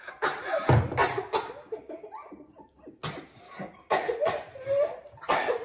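A girl coughing in short, repeated fits after a sip of water, amid children's laughter.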